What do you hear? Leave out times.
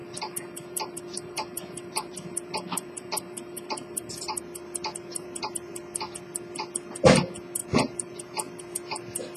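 Early-1900s Swiss quarter-repeater pocket watch ticking fast and evenly.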